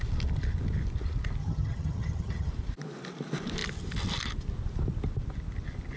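Wind rumbling on the camera microphone, with scattered crackles and ticks from handling the spinning rod and reel while a topwater frog is retrieved across a matted pond; a short rush of hiss about three and a half seconds in.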